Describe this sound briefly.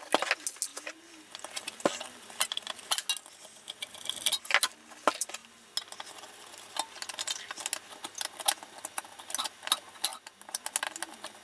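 Irregular light metallic clicks and clinks: a screwdriver working the small slotted screws out of the metal bottom cover of an avionics box, and the loose screws and cover being handled.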